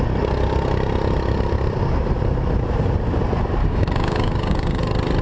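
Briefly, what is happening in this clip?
Racing kart engine heard from on board at speed, its pitch rising and falling with the throttle through the turns, over a steady low rumble.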